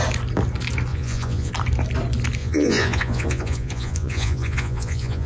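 Miniature schnauzer puppies chewing dry kibble, with many small irregular clicks and crunches of food and plate. One brief louder sound comes about three seconds in.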